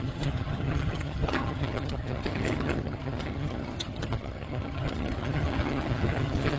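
Wind rumbling on the microphone of a cross-country mountain bike riding fast down dirt singletrack, with tyre noise and frequent sharp clicks and knocks as the bike rattles over roots and rocks.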